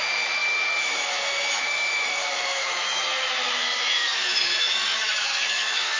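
Makita XSH06 36-volt cordless 7 1/4-inch circular saw, fitted with a Diablo Demo Demon blade, ripping a 2x12 at a steep bevel. The motor whine holds steady with the blade in the wood and dips slightly in pitch mid-cut. It cuts with no effort.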